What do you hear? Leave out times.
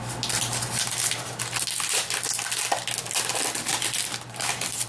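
Trading-card pack wrappers crinkling and cards being handled and flicked through.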